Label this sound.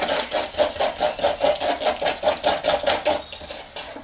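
cement stirring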